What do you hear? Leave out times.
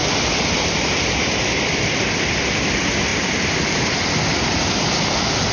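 Mountain stream and waterfalls rushing over rocks: a loud, steady rush of water.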